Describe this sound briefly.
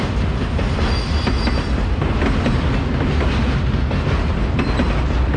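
A freight train of loaded autorack cars rolling steadily past, steel wheels clicking over the rail joints over a continuous low rumble.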